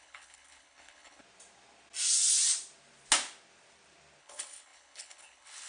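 A marble-pattern plastic sheet is scored with a long hissing scrape along a straightedge, then snapped along the score line with a single sharp crack about a second later. Lighter scrapes and taps of the sheet and cardboard being handled follow.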